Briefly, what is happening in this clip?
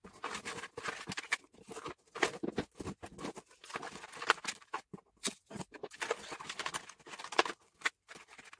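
Cardboard box being handled and taped by hand: irregular taps, knocks and scrapes of cardboard.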